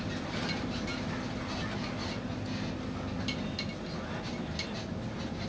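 Airport apron shuttle bus heard from inside the cabin while driving: a steady engine and road rumble, with frequent short clicks and rattles from the bus body.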